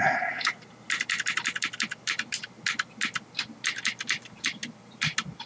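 Computer keyboard keys tapped in a quick run of faint clicks, starting a little over half a second in and thinning out to a few single clicks near the end.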